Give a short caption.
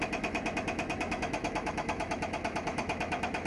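Hydraulic rock breaker on a Cat 320D excavator hammering rapidly into rock, over the excavator's steady diesel engine.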